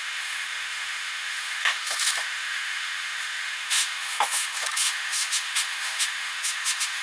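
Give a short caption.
Woodworking at the bench: light knocks and clicks of wooden pieces and hardware being handled.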